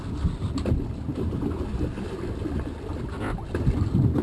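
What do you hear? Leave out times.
Wind buffeting the microphone and water sloshing against a boat's hull, an uneven low rumble.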